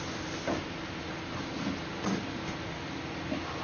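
A bag and its cardboard gift box being handled, giving a few soft knocks. The sharpest and loudest knock comes a little over two seconds in. A steady background hum runs underneath.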